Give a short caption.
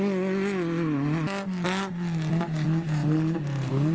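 Off-road race buggy engine revving hard, its pitch climbing and dropping again and again as the throttle is worked.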